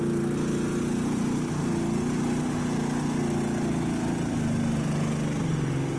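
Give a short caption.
Karakat all-terrain vehicle's engine running steadily at close range, with slight wavers in its pitch.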